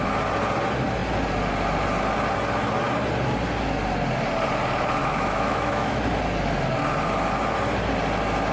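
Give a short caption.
Van engine running, its low note rising and falling gently as the throttle is worked.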